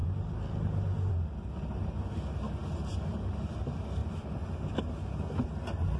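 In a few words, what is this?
car engine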